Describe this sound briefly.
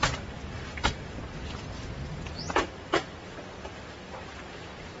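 Four sharp slaps in a quiet wood as hands pack wet mud onto a mud wall.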